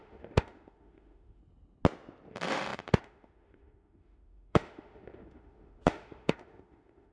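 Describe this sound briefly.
A six-shot 200 g firework cake (Dominator 'RPG') firing.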